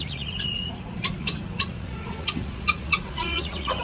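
Backyard chickens and guinea fowl calling: many short, sharp clucks and chirps, with a brief rattling call at the start and another near the end.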